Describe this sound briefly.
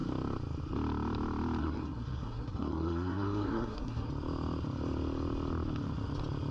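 Yamaha Raptor sport quad's single-cylinder four-stroke engine running as it is ridden along a rough dirt trail, its pitch rising and falling again and again as the throttle is opened and eased off, with some clattering of the machine over the bumps.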